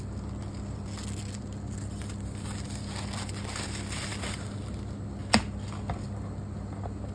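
Rustling and crinkling of the protective paper sheet being peeled off a MacBook Pro's display, then one sharp click about five seconds in, followed by a couple of softer ticks.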